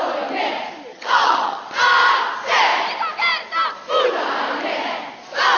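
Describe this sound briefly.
A cheerleading squad shouting a cheer in unison.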